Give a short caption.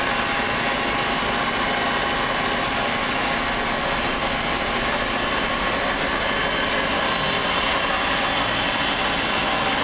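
Mori Seiki MV-45/40 vertical machining center running under power: a loud, steady machine noise with several steady whining tones.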